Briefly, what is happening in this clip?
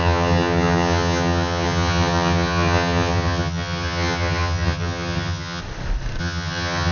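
Cessna 208 Caravan cargo plane's single PT6A turboprop engine and propeller running as it taxis past, a steady loud propeller drone.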